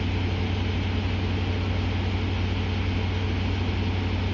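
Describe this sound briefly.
Diesel-hydraulic locomotive (JNR Class DE10) idling with a steady low hum.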